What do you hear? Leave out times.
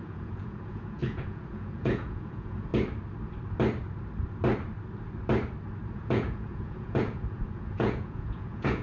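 Jump rope turning in a steady rhythm.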